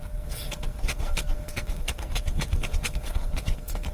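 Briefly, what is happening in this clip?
A person eating close to the microphone: chewing with scattered small clicks and taps, over a faint steady hum.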